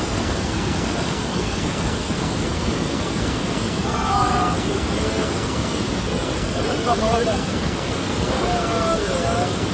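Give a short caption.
Steady rushing roar of water pouring out of a dam's outlet into the churning pool below.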